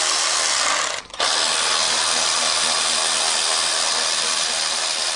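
Milwaukee M12 cordless electric ratchet spinning an 8 mm socket to run out the worm-drive hose clamps that hold an exhaust heat shield on. It runs steadily, stops briefly about a second in, then runs on.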